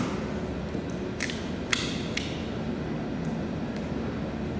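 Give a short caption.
Flathead screwdriver prying machined HDPE plastic parts up off a taped spoilboard: irregular sharp clicks, scrapes and snaps as the pieces pop loose, over a steady low hum.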